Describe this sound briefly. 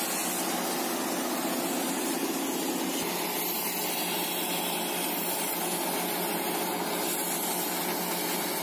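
Diesel engine of a borewell drilling compressor truck running steadily under load.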